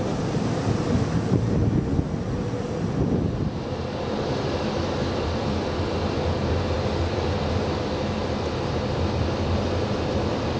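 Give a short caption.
Wind buffeting the microphone over the rush of sea water along a coastal ferry's hull, with a faint steady hum from the ship's engines underneath.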